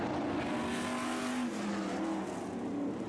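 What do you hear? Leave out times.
A field of dirt-track pro stock race cars running at speed, several V8 engines heard together.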